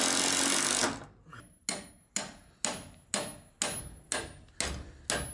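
A cordless drill runs for about a second and a half, driving a screw into the wooden bracing. Then a hammer drives a metal stake into the ground, eight blows about two a second, each ringing briefly.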